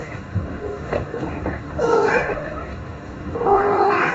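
Oriental cat meowing: two drawn-out meows, about two seconds in and about three and a half seconds in, with the tail of an earlier meow at the very start.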